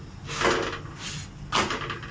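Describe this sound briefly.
Kitchen handling noises: a few brief scrapes and knocks from cookware and a plate.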